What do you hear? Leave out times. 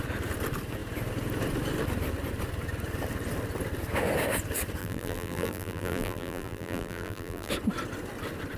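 Small Honda scooter engine running steadily at low speed on a rough dirt track, a low hum with occasional knocks and rattles from the bumps.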